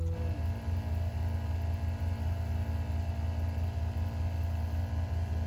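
An engine running steadily with an even, pulsing low hum while fly spray is sprayed from a hose wand.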